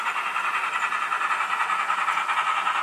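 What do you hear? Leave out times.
H0e narrow-gauge model train running on the layout track: the steady running noise of its motor and wheels on the rails.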